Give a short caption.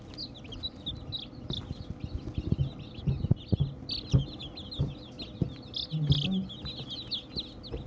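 A brood of day-old chicks peeping without pause, many high chirps overlapping, with frequent close knocks and rustles right at the microphone.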